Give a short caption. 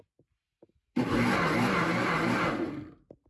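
Ninja Foodi Hot & Cold Blender motor blending a liquid milk-and-cream ice cream base on its Ice Cream program, which runs in spurts.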